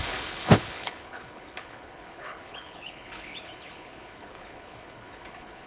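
A single heavy thud about a second in as a young Assamese macaque hits the forest floor after a fall from the treetops, with a smaller knock just after. Then quiet forest ambience: a steady high tone and a few short chirps.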